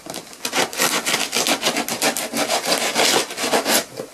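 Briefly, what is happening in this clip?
A knife slitting the packing tape along the seam of a cardboard box, with irregular crackling, tearing and scraping of tape and cardboard.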